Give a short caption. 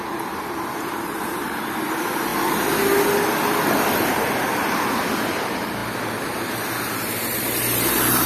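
Cars passing on a residential street.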